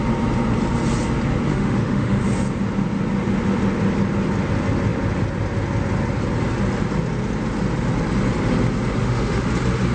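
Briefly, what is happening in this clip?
Diesel engines of two freight locomotives, a GAIA unit and an ALCO RSD16, running as they pass close at low speed.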